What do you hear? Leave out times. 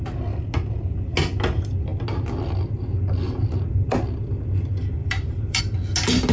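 Wooden clothes hangers clicking and rattling against metal wall hooks as they are handled.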